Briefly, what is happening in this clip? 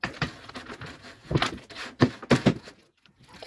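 Irregular knocks and clattering as pieces of a window-screen frame are handled and fitted together.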